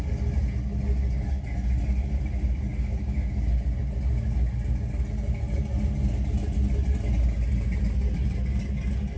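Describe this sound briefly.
Big-block V8 of a 1959 Chevrolet Impala idling steadily through its exhaust, a low, even note.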